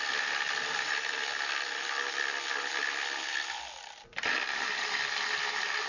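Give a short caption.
Cordless electric ratchet backing out 8 mm heat-shield bolts. After a few clicks as it is fitted on.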